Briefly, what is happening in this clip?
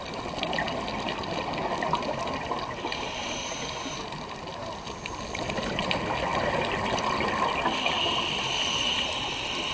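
Scuba diver breathing through a regulator, heard underwater.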